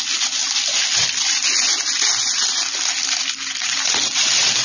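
Clear plastic wrapping crinkling and rustling as hands grip and pull at it, with louder crackles about four seconds in.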